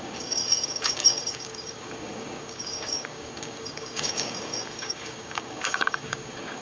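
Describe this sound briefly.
Small bell on a wand toy mouse jingling in short bursts as the toy is jiggled and batted by a kitten, with a sharp knock late on.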